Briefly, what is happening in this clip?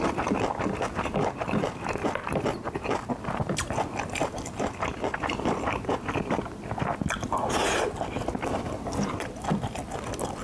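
Close-miked chewing of Spam kimchi fried rice: a fast run of wet mouth clicks and lip-smacks, with a plastic spoon now and then scraping across a ceramic plate as he scoops more.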